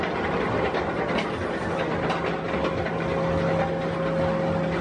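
Vekoma suspended looping coaster's chain lift hauling a loaded train up the lift hill: a steady mechanical hum with light clicks, and a higher whine that grows stronger about halfway through.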